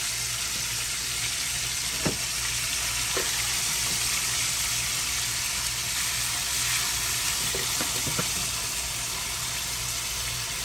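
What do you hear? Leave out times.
Chicken pieces frying in hot olive oil in a pan, a steady sizzle, with a few sharp clicks of metal tongs against the pan as pieces are turned and added.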